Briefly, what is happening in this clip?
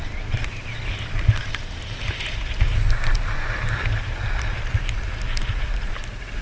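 Skis hissing and scraping over packed snow during a downhill run, the scrape swelling and easing with the turns, over a steady low rumble of wind on the camera's microphone.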